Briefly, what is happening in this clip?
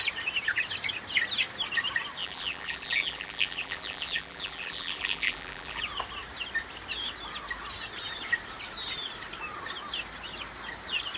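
Chicks peeping continuously in many short, high chirps that dip in pitch, with an occasional lower cluck from the mother hen.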